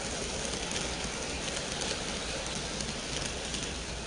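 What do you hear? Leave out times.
HO scale model freight train, led by an Athearn GP40x locomotive, running along sectional track: a steady rolling hiss of small metal wheels on the rails with frequent rapid clicks.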